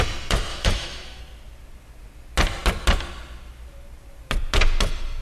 Sound effects > Objects / House appliances
Tapping Paper, light ambient reverb
Tapping a single sheet of paper, added ambient reverb. Made for an immersive story.